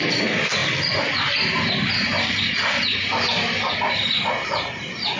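Chickens and chicks on a poultry farm peeping: a steady run of short, high chirps that fall in pitch, several a second, over low background noise.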